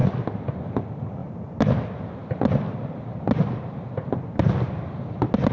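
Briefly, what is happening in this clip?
Aerial fireworks display.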